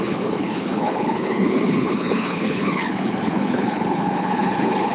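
A two-wheeler's small engine running under way, heard from the rider's seat among steady road and wind noise. Its note climbs slowly, then drops about two and a half seconds in as the rider eases off.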